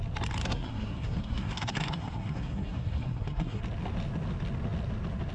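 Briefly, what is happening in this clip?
Steady low rumble of wind on the microphone and tyres on tarmac from a bicycle being ridden, with a few light clicks and rattles scattered through it.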